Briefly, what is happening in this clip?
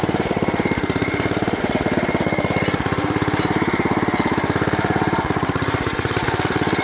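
Single-cylinder Wisconsin AKS engine of a 1949 Bolens Ridemaster running under way, unevenly, its speed rising and falling. It is not running right, which the owner puts down to a faulty carburetor.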